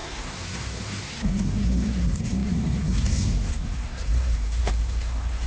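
Steady traffic and street noise, then, about one and a half seconds in, a car engine's low, even running rumble sets in abruptly, heard from inside the car, with a few light clicks.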